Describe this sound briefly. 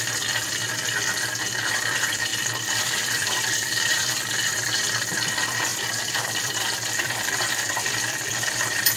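Hot cooking oil in a pan sizzling and spitting steadily with scattered small crackles, because water got into the oil.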